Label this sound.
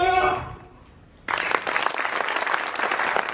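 applause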